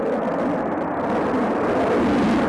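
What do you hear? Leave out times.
Sukhoi Su-35's twin afterburning turbofan engines: loud jet noise that swells and fades several times as the fighter flies its display manoeuvres.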